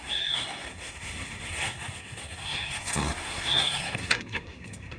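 Cat meowing three times, each short meow falling in pitch, with a dull thump about three seconds in.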